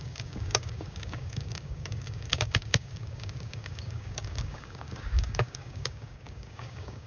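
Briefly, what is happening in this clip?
Split wood and kindling burning in a clay oven, crackling with sharp, irregular snaps and pops, over a low steady rumble.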